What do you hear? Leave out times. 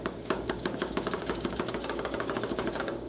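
Two metal spatulas chopping and scraping Flamin' Hot Cheetos popcorn into rolled-ice-cream base on a frozen steel cold plate: rapid clicking blade strikes on the steel, in spells of faster, louder chopping with lighter scraping between. A steady low hum runs underneath.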